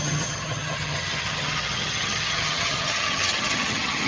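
Miniature live-steam locomotives hissing steadily, with a few faint clicks about three and a half seconds in.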